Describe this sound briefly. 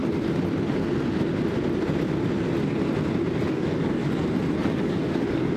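Cabin noise of a Boeing 737-900ER landing: the loud, steady roar of its CFM56-7B engines and the rushing air.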